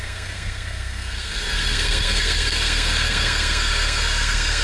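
Low, steady rumble of a crew boat's engine, with a hiss that grows louder about one and a half seconds in.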